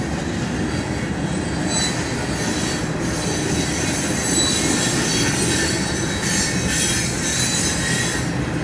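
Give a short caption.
Coal train's hopper cars rolling past, steel wheels running over the rail joints in a steady rumble, with high-pitched wheel squeal coming and going.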